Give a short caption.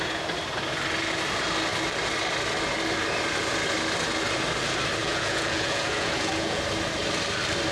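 Nilgiri Mountain Railway diesel train running: a steady engine drone with the rolling noise of the coaches on the track.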